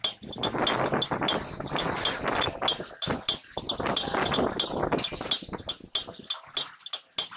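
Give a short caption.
Hammer blows on a steel drift set against the bearing race inside a truck wheel hub.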